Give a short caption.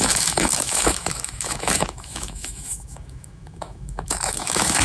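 Plastic shrink wrap being torn and peeled off a smartphone box, crinkling in bursts, with a few sharp clicks.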